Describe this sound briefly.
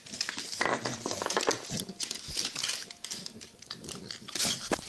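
Staffordshire bull terrier puppies at play on a wooden floor: scuffling, with claws clicking and pattering in irregular spurts and a few short dog noises.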